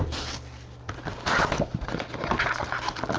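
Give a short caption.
Trading card packs' foil wrappers being torn open and crinkled, with cards rustling as they are handled: a dense, irregular run of crackles and rustles with a few sharper clicks.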